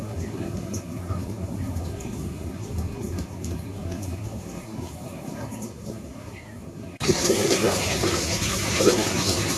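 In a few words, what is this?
washing machine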